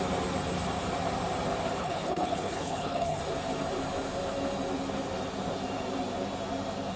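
Several Hotpoint washing machines running spin-only cycles together, a steady motor hum made of several overlapping tones, some drifting slightly in pitch.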